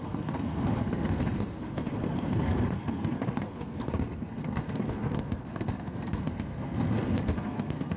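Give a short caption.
Large aerial fireworks display going off without pause: a dense, continuous rumble of many shell bursts, with sharp cracks and bangs scattered throughout.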